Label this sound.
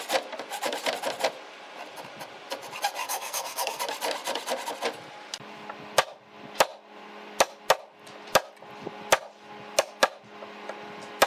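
chisel and mallet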